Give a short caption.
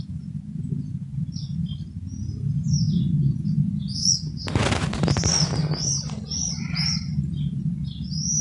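Small birds chirping in quick, high, repeated notes.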